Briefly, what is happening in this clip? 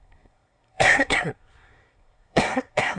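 A man coughing.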